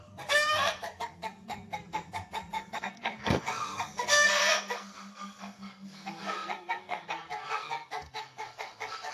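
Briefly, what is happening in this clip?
Chicken clucking in quick runs, each run ending in a louder drawn-out call.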